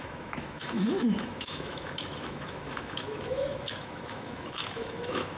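Close-up chewing and biting of a mouthful of shell-on shrimp and nacho chips, with scattered sharp crunchy clicks and a brief hum of the voice about a second in.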